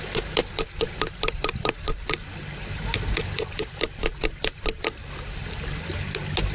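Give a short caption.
A hand tool scrapes and picks at gravelly soil.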